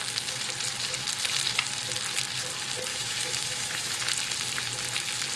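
Pistachio-crusted chicken breasts frying in hot oil in a pan: a steady sizzle with small crackles and pops all through.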